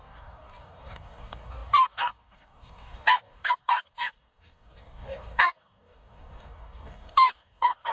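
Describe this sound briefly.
Border Terrier barking over and over in short, sharp barks that come in quick runs of two to four, with brief gaps between the runs.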